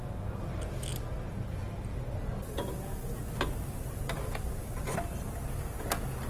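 Several light, sharp clicks and taps at uneven intervals, starting about two and a half seconds in, over a steady low hum.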